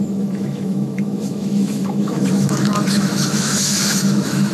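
A steady low hum, with a few faint clicks and faint background voices.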